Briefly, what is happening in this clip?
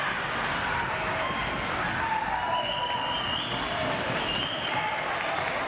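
Ice hockey play in a rink: repeated sharp slams and thuds of the puck, sticks and players hitting the boards and glass, over a background of voices.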